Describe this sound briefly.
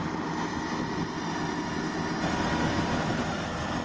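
John Deere 1600 wide area mower's 57 hp turbo diesel running steadily under load as the machine drives across grass with its three cutting decks lowered.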